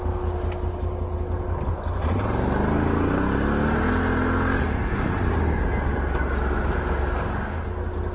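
Can-Am Renegade 1000 XMR ATV's V-twin engine idling, then revving up from about two seconds in as the quad pulls away, and running steadily along the trail.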